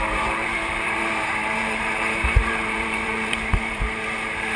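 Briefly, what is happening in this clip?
Kawasaki JS550 stand-up jet ski's two-stroke twin engine idling and puttering at low speed.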